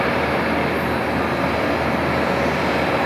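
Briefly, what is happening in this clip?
Steady background rumble with a faint, even hum under it and a few faint ticks.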